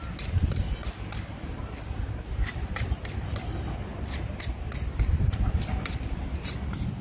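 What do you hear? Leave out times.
Small knife peeling raw sweet potatoes by hand: irregular short scraping ticks as strips of skin are cut away, over a steady low rumble.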